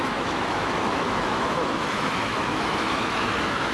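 Steady road traffic noise with no clear rise or fall.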